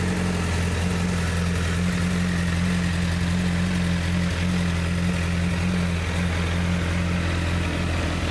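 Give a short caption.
Honda Fireblade's inline-four engine idling steadily through an Akrapovic silencer.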